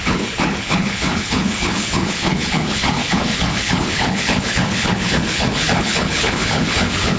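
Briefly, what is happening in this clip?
Three-cylinder steam locomotive LMS Jubilee Class 45690 'Leander' working a train, its exhaust beats quickening and getting louder as it comes closer, over a steady hiss of steam.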